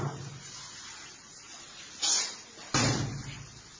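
Whole watermelons being slammed down onto a tiled floor and splitting open. A heavy thud comes at the start, a lighter one about two seconds in and another heavy one about three seconds in, each dying away over about a second.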